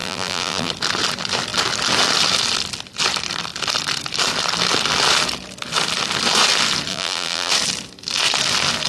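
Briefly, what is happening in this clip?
Clear plastic packaging bag crinkling and rustling in repeated surges as a squishy toy inside it is squeezed by hand.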